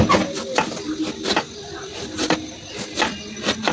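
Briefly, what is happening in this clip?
Knife slicing bamboo shoots on a cutting board.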